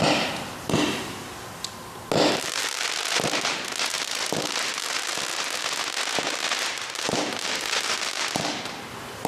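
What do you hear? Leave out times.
WinCo Fireworks Fiesta (WP634) multi-shot consumer fireworks cake firing.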